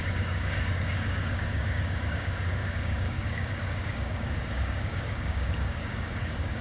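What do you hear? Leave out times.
Toy electric train running steadily on its track, with a continuous low hum from the motor and wheels.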